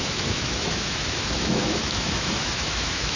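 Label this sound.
thunderstorm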